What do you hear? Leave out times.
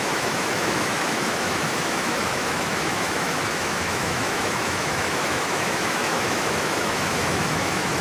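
Steady, loud rush of a muddy river in flood, mixed with heavy rain falling.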